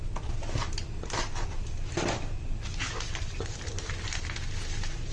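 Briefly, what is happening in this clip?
Bubble wrap around two plastic bottles crinkling and crackling as they are handled.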